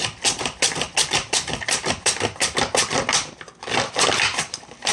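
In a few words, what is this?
mandoline slicer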